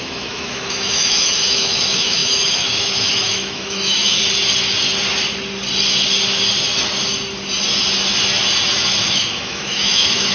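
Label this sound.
angle grinder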